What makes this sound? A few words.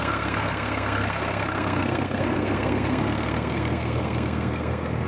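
tractor engine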